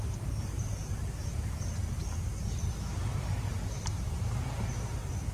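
Insects trilling in short, on-and-off patches, high-pitched, over a steady low rumble, with a few faint sharp clicks.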